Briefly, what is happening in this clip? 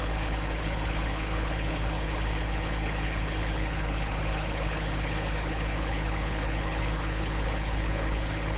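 John Deere 2210 compact tractor's three-cylinder diesel engine running steadily at a constant speed, with no revving or change in pitch.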